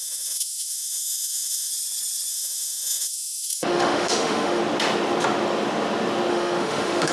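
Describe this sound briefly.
Electric welding arc on aluminium cooler brackets.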